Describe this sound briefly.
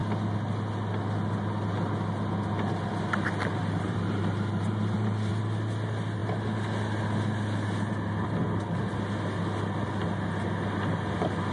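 Inside the cabin of a Pontiac GTO with a V8, driving through a torrential downpour: a steady low engine and road drone under an even hiss of heavy rain on the car, with a few faint ticks.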